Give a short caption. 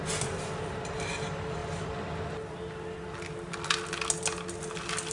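Water boiling in a stainless steel pot.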